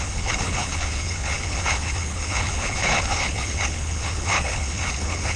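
Skis sliding and scraping over snow, with a soft scrape every second or so as the edges turn, over a steady low rumble of wind on the microphone.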